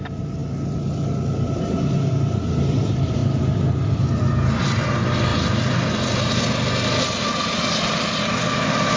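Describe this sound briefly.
A long freight train of loaded coal hopper cars rolling past.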